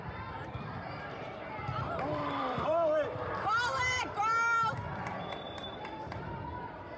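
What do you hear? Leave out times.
Indoor volleyball in a large, echoing hall: the ball is hit and bounces on the court, with short shouted calls from players over a steady crowd din.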